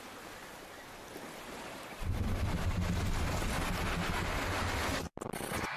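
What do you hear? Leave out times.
A faint sea-like hiss.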